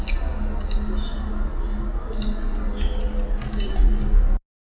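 Computer mouse clicking several times, sharp single clicks at irregular intervals over a low steady hum, then the sound cuts off suddenly near the end.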